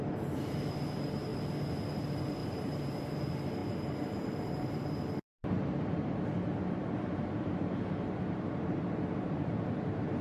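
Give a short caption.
Queensland Rail electric suburban trains moving through an underground station platform: a steady rumble of wheels and traction with thin, high squeal from the wheels on the rails.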